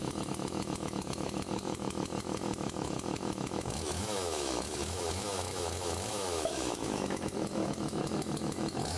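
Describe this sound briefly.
Stihl MS 180 two-stroke chainsaw running.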